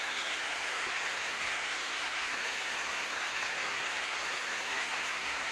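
Studio audience applauding steadily in sustained welcome, with a brief high whistle near the start.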